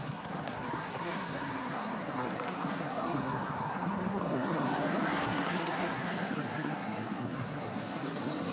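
Wind buffeting the microphone over choppy harbour water, a steady rushing noise with a faint low hum underneath.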